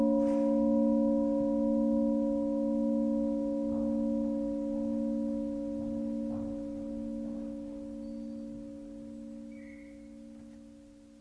Church bells
bells, cathedral